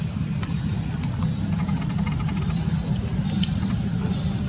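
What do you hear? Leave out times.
Steady high drone of insects, two even high tones, over a low steady rumble of outdoor background noise.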